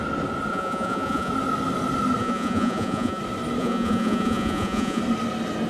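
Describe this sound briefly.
Keio Line electric commuter train running into the platform and braking to a stop.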